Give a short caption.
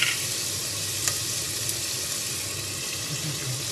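Chopped vegetables sizzling as they sauté in a stainless steel saucepan, stirred with a spatula that scrapes and taps against the pan.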